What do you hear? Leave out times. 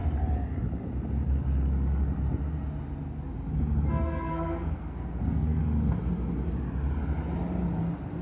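Heavy diesel trucks driving past, their engines running loud and swelling as each comes by, with cars passing among them.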